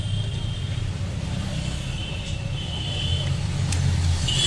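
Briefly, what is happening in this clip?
Cracked display assembly of a Vivo Y95 being prised and peeled off its glued frame by hand.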